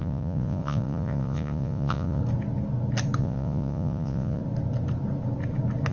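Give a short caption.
Sparrows Octo-Rake worked in and out of the keyway of a brass Wilson Bohannan padlock against a tension wrench, giving scattered faint metallic clicks and scrapes as it rakes the pins. A steady low hum runs underneath.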